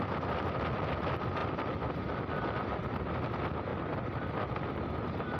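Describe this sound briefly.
Steady running noise of a vehicle driving along a paved highway: engine and tyre noise, with a thin steady whine over it.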